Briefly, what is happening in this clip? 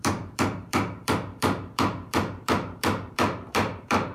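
Claw hammer driving the pre-set nails of a plastic electrical outlet box into a wooden wall stud.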